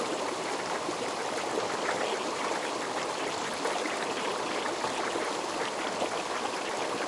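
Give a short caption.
Shallow stream flowing over stones: a steady, even rush of running water.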